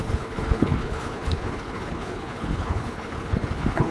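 Handling noise on a hand-held compact camera's built-in microphone: irregular low rumbling and soft thumps, over a faint steady hum.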